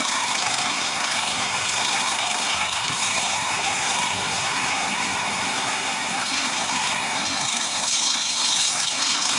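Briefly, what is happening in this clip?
A motor-driven lathe running steadily while a hand chisel scrapes into the spinning wooden spindle.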